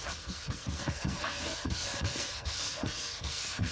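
Cloth rubbed briskly over the inlaid wooden lid of a keepsake box, working in an oil finish, in quick, repeated back-and-forth strokes.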